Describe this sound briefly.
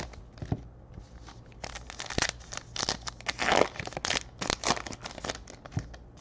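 Hands tearing open and crinkling the wrappers of football trading card packs, in irregular bursts of rustling and crackling with a few sharp snaps, as the cards are pulled out and shuffled.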